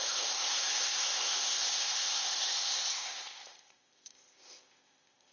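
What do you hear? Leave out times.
Handheld cordless power tool spinning out the motorcycle's 13 mm gas-tank mounting bolts.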